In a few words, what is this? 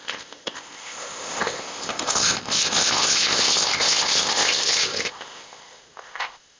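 toy cars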